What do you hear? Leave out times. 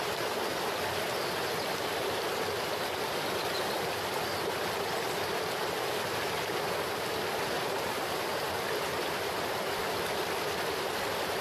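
Creek water flowing steadily over rocks, an even rushing that does not change.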